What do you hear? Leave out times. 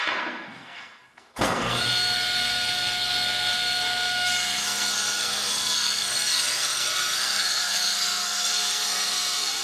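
A board is set down on the table with a few light knocks.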